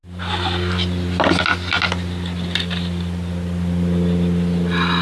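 A small cardboard jewellery box being opened, with soft scraping of the lid, and a cluster of sharp metallic clinks about one and a half to two seconds in as a stainless steel snake chain bracelet and its charm are handled. A steady low hum runs underneath.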